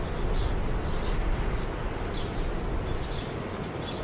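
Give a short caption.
Outdoor ambience.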